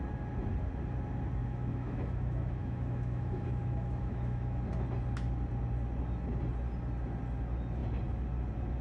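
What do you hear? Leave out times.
Diesel railcar running along the line, heard from inside: a steady low engine drone with occasional clicks of the wheels over rail joints.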